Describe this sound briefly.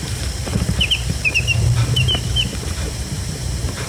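Drowsy baby chicks peeping softly.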